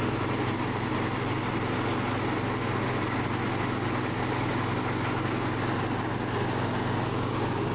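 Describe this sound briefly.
Super Grains rice thresher running steadily while threshing rice, its engine and drum making a loud, constant drone with a dense mechanical noise on top.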